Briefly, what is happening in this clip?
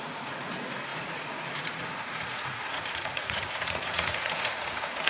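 H0-scale model train, a model SU46 diesel hauling passenger coaches, running on the layout's track over a steady low hum.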